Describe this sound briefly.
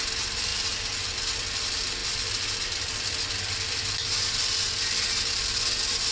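Small DC gear motor running quietly: a steady hiss with a faint even whine.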